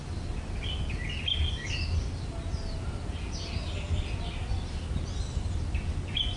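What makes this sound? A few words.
bird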